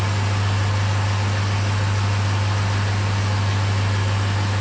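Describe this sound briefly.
Aquarium pumps and filtration running continuously, giving a steady low hum with a faint hiss over it.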